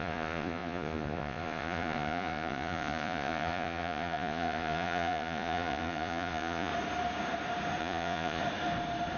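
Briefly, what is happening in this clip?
DB class 146 electric locomotive and its double-deck coaches running past close by, a steady whine over the rumble of wheels on the rails.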